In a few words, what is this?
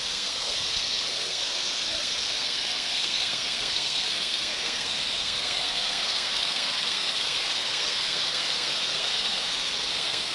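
stream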